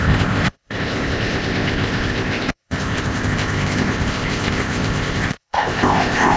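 Saucepan of milky liquid boiling on a stovetop: a faint, steady bubbling hiss over a low hum, cutting out to silence for a moment several times. Louder, uneven sounds rise over it in the last two seconds.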